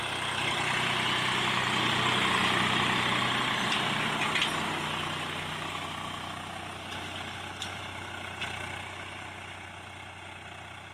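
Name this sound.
tractor engine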